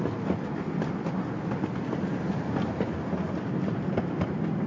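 Small ride-on miniature railway train running, a steady rumble with irregular clicks and clacks from the wheels on the track.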